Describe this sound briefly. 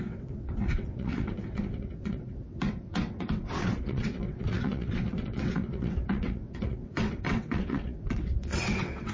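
Screwdriver turning the mounting screws of a desktop PC's CPU heatsink: irregular light clicks and ticks of metal on metal, a few sharper than the rest.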